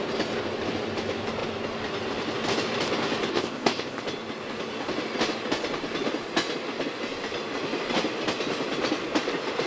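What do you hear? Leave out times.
Streamlined passenger train passing close by, its wheels clattering over rail joints in a rapid, irregular run of clicks.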